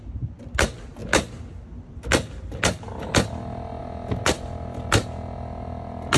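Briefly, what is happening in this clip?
Pneumatic coil nailer firing nails through wooden fence pickets into the rails.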